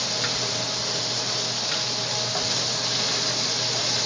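Steaks sizzling in hot butter in a frying pan while they are basted with a spoon: a steady, even hiss.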